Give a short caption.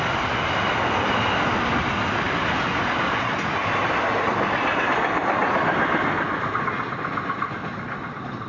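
Container wagons of a long intermodal freight train rolling past with steady wheel-on-rail noise.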